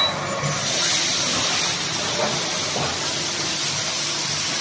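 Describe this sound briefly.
Cutting disc making machine running.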